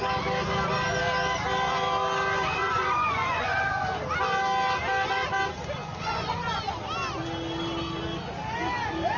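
Vehicle horns honking in long, steady blasts amid a crowd of people shouting and cheering; a lower-pitched horn sounds briefly about seven and a half seconds in.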